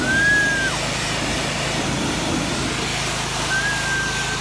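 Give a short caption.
Gas-engine pressure washer running steadily, its wand spraying water onto a fiberglass boat hull.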